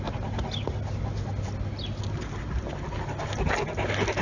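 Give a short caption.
Blue Great Dane panting at close range.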